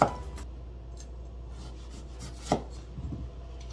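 Kitchen knife chopping through a peeled root vegetable onto a plastic cutting board: a few sharp knocks a second or more apart, over a faint steady hum.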